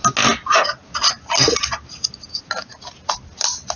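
Empty plastic shotgun hulls with metal heads handled and pushed together, a 20-gauge hull being tried inside a 12-gauge hull: a string of irregular light clicks and scrapes.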